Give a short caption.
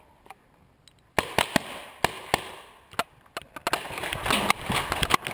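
Paintball markers firing, sharp pops in about five rapid volleys separated by short lulls, with rustling noise between the shots.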